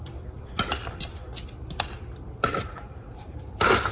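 A pickleball rally: sharp pops of paddles striking a hard plastic pickleball, along with the ball bouncing on the hard court. There are about five hits at uneven gaps, and the loudest comes near the end.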